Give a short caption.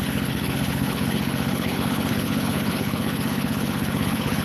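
Cast-iron single-cylinder Briggs & Stratton engine running steadily at high speed, its pitch briefly shifting and recovering several times as the throttle and governor linkage is moved by hand.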